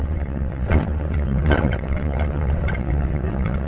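Steady low rumble of a vehicle driving along a road, with engine and road noise. Two brief knocks come about a second in and just under two seconds in.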